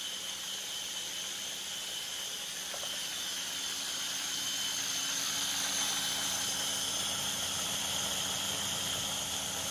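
Mini-prep food processor motor running steadily, whirring as it blends Caesar dressing while olive oil drips in through the holes in its lid to emulsify. It gets a little louder about halfway through.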